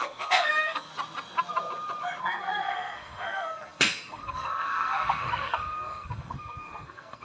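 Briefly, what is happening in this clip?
Roosters crowing again and again.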